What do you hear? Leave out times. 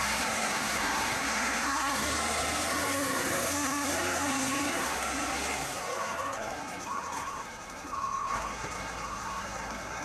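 Galion 850 motor grader's engine running and changing speed several times as it moves, with its backup alarm beeping at a steady rate.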